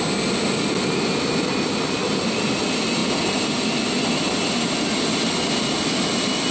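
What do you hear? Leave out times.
Homemade turbojet engine running on propane and spooling up.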